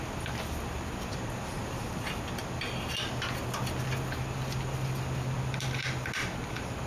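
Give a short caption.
Scattered small metal clicks and taps of hands fitting linkage and parts onto a Nikki carburetor on a Briggs & Stratton Intek engine. They come in short clusters.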